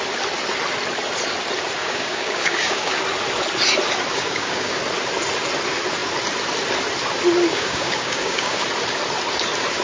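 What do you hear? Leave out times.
Shallow stream running over rocks, a steady rushing with a few faint clicks over it.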